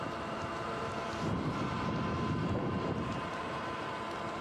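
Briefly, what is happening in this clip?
Sur-Ron Light Bee electric dirt bike's motor and drivetrain whining steadily at cruising speed, over tyre hiss on wet pavement.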